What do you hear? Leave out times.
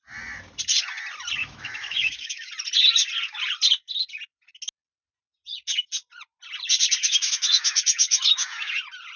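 Budgerigars chattering and squawking in a dense, rapid, scratchy stream, in several bouts broken by short pauses.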